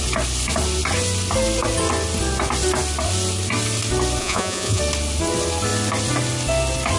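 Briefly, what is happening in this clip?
Diced onion frying and sizzling in olive oil in a frying pan, stirred with a wooden spatula that clicks and scrapes against the pan again and again.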